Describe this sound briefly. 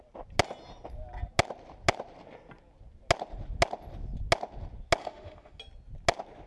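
Semi-automatic pistol shots fired rapidly, mostly in quick pairs, with short pauses between strings.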